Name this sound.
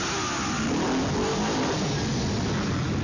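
siren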